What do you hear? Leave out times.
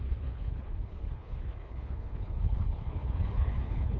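A Lockheed Martin C-130J Hercules's four Rolls-Royce AE 2100 turboprop engines with six-blade propellers droning loudly as the aircraft comes in low and passes overhead.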